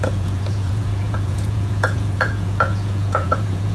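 Wooden pestle knocking in a clay mortar as a wet chili, garlic and palm-sugar sauce is pounded: short, sharp knocks at an uneven pace, about two a second.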